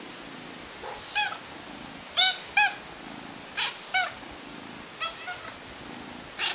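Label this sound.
cat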